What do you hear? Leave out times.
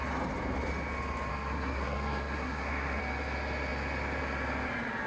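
Automated side-loader garbage truck's engine idling.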